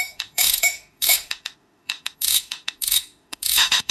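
Wooden spoons being banged together, making short bursts of quick clacks about twice a second.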